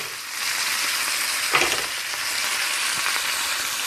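Seitan roast sizzling steadily in olive oil and beer in a frying pan, with one brief knock a little under two seconds in.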